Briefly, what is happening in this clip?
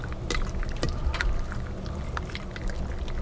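Hands rinsing a raw heart in a metal bowl of water: water sloshing and dripping with scattered small splashes and clicks, over a steady low rumble.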